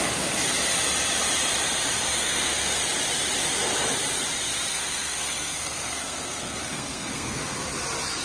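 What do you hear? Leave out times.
High-pressure washer lance spraying water onto a car's body panels: a steady, dense hiss with spattering.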